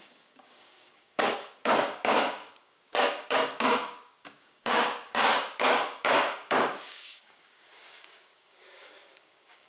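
About a dozen heavy knocks in quick clusters on the particleboard panel of an IKEA Expedit cube bookcase, seating the bottom panel down onto its dowels, each knock followed by a short ring through the hollow cube unit.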